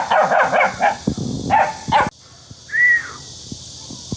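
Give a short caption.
Puppies barking and yapping at each other through a chain-link fence in rapid runs of short barks, with pauses.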